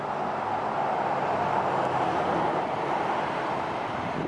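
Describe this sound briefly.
LA Metro light rail train passing close by: a steady rolling rumble of wheels on rails.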